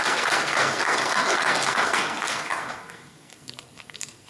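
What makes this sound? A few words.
applause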